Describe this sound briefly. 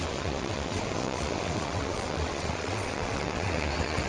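Ocean surf breaking steadily on a sandy beach and against a rock jetty, with wind on the microphone adding a low rumble.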